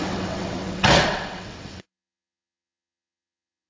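A door shutting with a single sharp thump about a second in, over a low steady hum; the audio cuts off about a second later.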